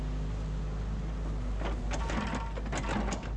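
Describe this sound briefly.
Excavator's diesel engine running steadily under load, heard from inside the cab.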